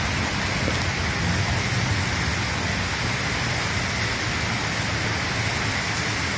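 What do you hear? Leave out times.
Steady rain falling.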